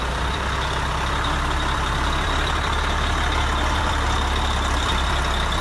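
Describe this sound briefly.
Radio-controlled model construction trucks running, their sound modules playing a diesel truck engine rumble over a steady high whine.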